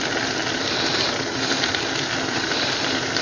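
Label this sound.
cooking pot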